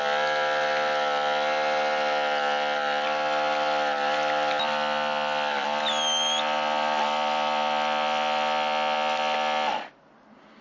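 Outin Nano portable espresso machine's electric pump buzzing steadily as it pushes water through the coffee at up to 20 bars, extracting an espresso shot. The buzz cuts off suddenly about nine and a half seconds in as the shot ends.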